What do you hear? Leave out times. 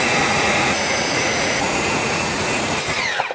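Ridgid circular saw cutting through a wooden board in one long steady pass, with a high whine over the cutting noise.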